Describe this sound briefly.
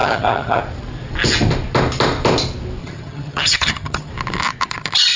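Pineapple green-cheeked conure tapping and pecking at the camera with its beak, a quick irregular run of sharp clicks, with stretches of low talky chatter from the bird in between.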